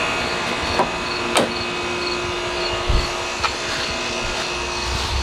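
Steady mechanical hum of a house's outdoor air-conditioning condenser unit running, with a few sharp clicks and a low thump of handling as the car door is worked and someone climbs into the seat.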